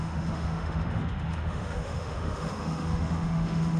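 A steady low motor hum over a rumble, its tone growing stronger about two and a half seconds in.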